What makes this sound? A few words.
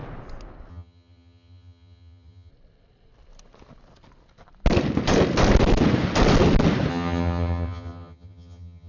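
machine gun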